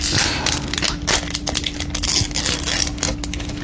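Foil wrapper of a Magic: The Gathering Double Masters booster pack crinkling as it is handled, in a string of short crackles.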